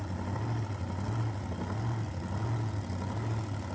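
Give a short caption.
Vintage front-engine dragster's engine idling loudly with a lumpy, pulsing beat while the car rolls back slowly.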